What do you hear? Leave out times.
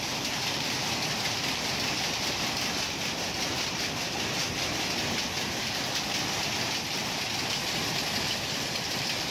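Power looms running together in a weaving shed: a loud, steady, dense clatter that does not let up.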